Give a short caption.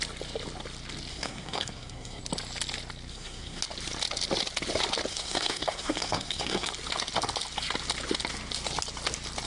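Red deer moving and lying in a mud wallow.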